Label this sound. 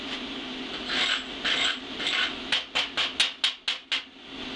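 chipping hammer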